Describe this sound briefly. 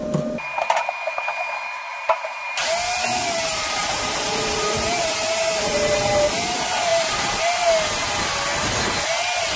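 Electric angle grinder grinding the corners of a steel-plate bucket.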